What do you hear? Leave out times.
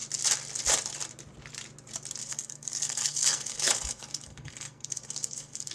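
Foil trading-card pack wrapper crinkling in irregular bursts as hands work it open, over a faint steady low hum.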